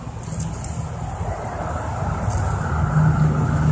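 Car engine running, heard from inside the cabin as a low, steady rumble that grows louder about three seconds in.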